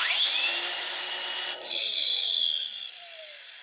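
Hercules 20 V brushless cordless angle grinder running free in the hand. It spins up to a high whine within about half a second, runs briefly, then the trigger is let go about two seconds in and it winds down with a falling whine.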